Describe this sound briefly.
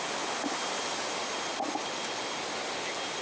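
Water of a waterfall rushing over a rock ledge: a steady hiss that slowly grows quieter.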